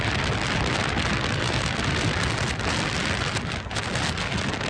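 Loud, steady rushing of wind on the microphone with road rumble, from a vehicle moving along a road.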